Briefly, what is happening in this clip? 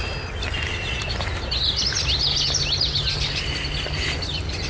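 Several songbirds singing and calling, with repeated high trills, over a low steady rumble.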